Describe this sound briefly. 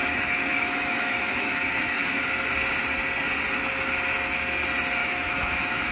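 iRobot Roomba robot vacuum running on a hard floor: a steady whir of its vacuum motor and brushes.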